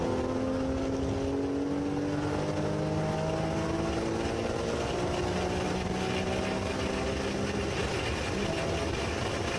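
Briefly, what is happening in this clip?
Porsche 911 GT3 RS's naturally aspirated flat-six engine heard from inside the cabin at full throttle on track.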